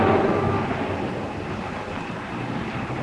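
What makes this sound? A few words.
car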